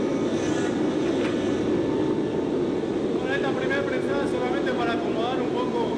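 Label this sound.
forge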